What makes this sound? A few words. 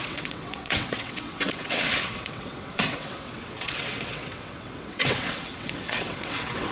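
knocks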